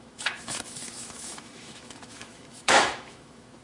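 Paper rustling as the pages and soft cover of a thin paperback book are handled, then a single loud slap about three seconds in as the book is put down on a desk.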